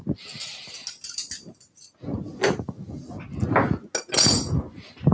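Hand-plane blade and brass chipbreaker clinking and knocking as they are unscrewed, handled and set down on the bench, with a series of small clicks and one sharp metal clink about four and a half seconds in.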